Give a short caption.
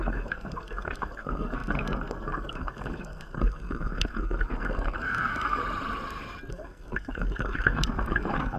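Scuba diver's breathing heard underwater through a camera housing.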